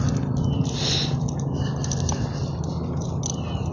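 Light metallic jingling: small irregular clinks several times a second, over a low steady hum.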